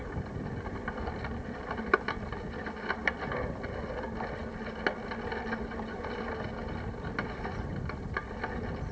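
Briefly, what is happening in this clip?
Wind rushing over the microphone of a bicycle-mounted camera as the bicycle rolls along a path, with a few sharp knocks from the bike jolting over bumps.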